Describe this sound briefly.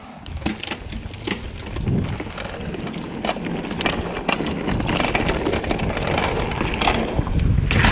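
Mountain bike ridden fast down a dirt singletrack: wind buffeting the camera's microphone.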